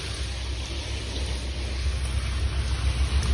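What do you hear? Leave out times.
Potato fries sizzling in hot sesame oil in a kadhai, the sizzle growing louder over a low rumble as fresh fries go into the oil.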